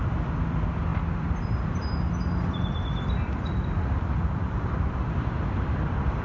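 Steady low rumble of distant road traffic across the water, with a few faint high bird chirps about two to three seconds in.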